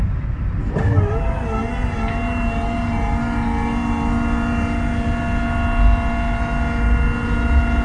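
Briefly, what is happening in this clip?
Hydraulic pump motor of an 8-ton electric forklift whining steadily as the mast lifts an 8-ton test load.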